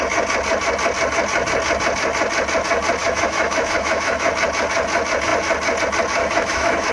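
ZAZ Slavuta four-cylinder engine turning over on the starter in a fast, even rhythm without catching. The owners suspect the spark plug leads are in the wrong firing order.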